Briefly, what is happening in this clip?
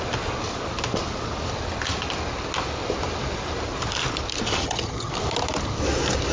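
Handwork on a log shelter wall: scattered sharp clicks and small knocks of wood and cord being handled.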